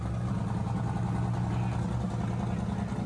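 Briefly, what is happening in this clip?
Twin-turbo 427 cubic inch Dart-based LS V8 in a Buick Skylark running loud and steady under load on a hub dyno.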